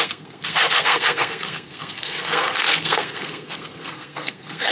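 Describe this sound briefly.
Hands squeezing and kneading a soaked bar of soap and a sponge in thick lather.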